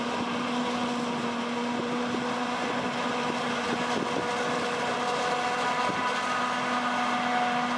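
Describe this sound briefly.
Heavy farm machinery running: a Claas tractor pulling a loaded silage trailer.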